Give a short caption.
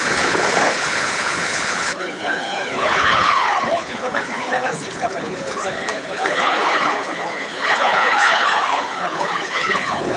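Outdoor ambience with a steady noisy hiss and a few low gusts of wind on the microphone.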